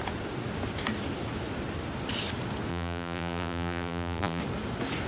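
Pages of a photo book being turned by hand: a few brief paper rustles and one sharp tap, over faint steady hiss.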